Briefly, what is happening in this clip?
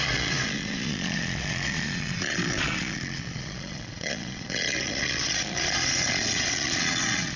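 Motocross dirt bike engine heard from on board, revving up and dropping back over and over as it is ridden around the track, with a few sharp knocks.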